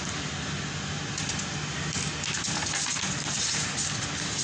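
Sheets of a stack of printed paper invoices being turned and lifted by hand, with scattered short paper rustles and crackles over a steady low hum.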